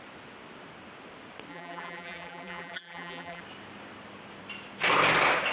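Black-headed caique splashing in a plastic water-dish bird bath: a loud burst of splashing and wing-flapping, under a second long, near the end. About two and a half seconds in, one short, sharp high chirp from a parrot, with a light click before it.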